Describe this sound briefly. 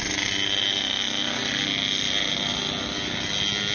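A motor vehicle's engine passing close by, its engine note fading away about as the sound begins, leaving a steady rumble with a high-pitched hiss over it.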